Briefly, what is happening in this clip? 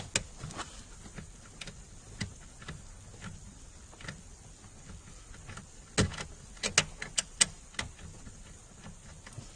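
A ratchet with an 8 mm socket clicking in short runs, with tool knocks against the plastic dash trim, as a nut is undone.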